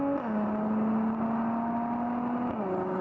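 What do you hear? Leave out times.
Mercedes-AMG C43's twin-turbo V6 through a Fi Exhaust valvetronic catback, accelerating hard in three separate runs. Its pitch climbs steeply and drops back at each upshift.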